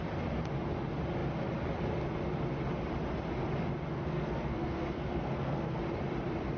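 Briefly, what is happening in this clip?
Steady airliner cabin noise in cruise flight: a constant low roar of engines and airflow that does not change.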